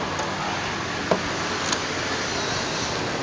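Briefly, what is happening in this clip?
Key turning in the lock and the latch of a 2003 Honda CR-V's side-hinged rear door clicking as the door is unlatched and swung open: a few short, sharp clicks.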